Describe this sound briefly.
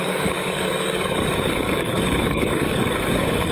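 Multirotor drone's electric motors and propellers heard from its own onboard camera.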